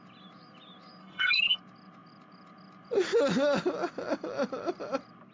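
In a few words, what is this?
crying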